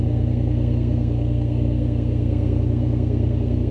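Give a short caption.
2004 Nissan Maxima's 3.5-litre VQ35DE V6 idling steadily just after a cold start, heard close to its straight-through N1-style RS Type cat-back exhaust.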